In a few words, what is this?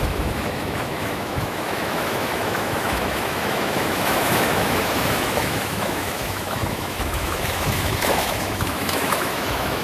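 surf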